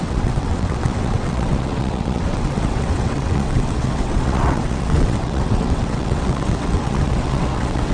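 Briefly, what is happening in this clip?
Wind buffeting the microphone of a motorcycle moving at road speed, a loud, steady rumbling rush over the bike's engine and tyre noise.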